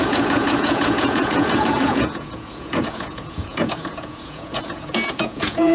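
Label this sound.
embroidery machine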